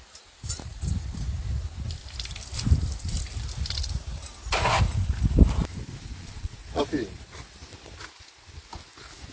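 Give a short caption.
Water trickling from the tap of a plastic water tank as something is rinsed under it, with light clinks.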